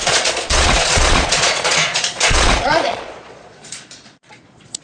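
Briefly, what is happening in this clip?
Bursts of rapid gunfire.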